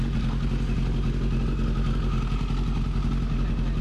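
Kawasaki ZX-11's inline-four engine idling, loud and steady, with no revving.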